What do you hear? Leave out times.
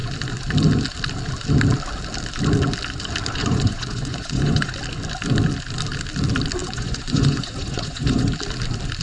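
Water sloshing and rushing, heard underwater.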